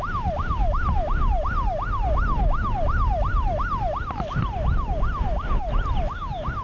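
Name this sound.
siren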